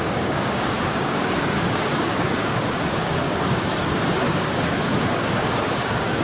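Fast-flowing floodwater rushing in a steady, even wash of noise, with no breaks or distinct splashes.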